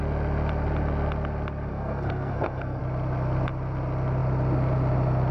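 Small off-road vehicle's engine running steadily as it drives along a snowy track, with scattered sharp clicks and rattles over the engine hum.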